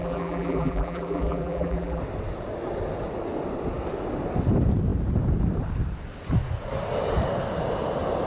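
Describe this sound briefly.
Sea surf breaking and churning against rocks, with wind buffeting the microphone.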